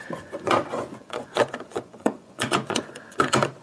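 Irregular small clicks and knocks of hard plastic parts being handled as a toilet's manual-flush cable and its fitting are worked into the plastic flange adapter, a handful of sharper clicks among them.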